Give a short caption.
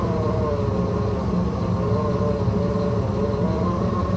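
2009 NABI 40-foot transit bus under way, its Caterpillar C13 diesel running with a low drone, while a gear whine from the axles rises and falls with road speed.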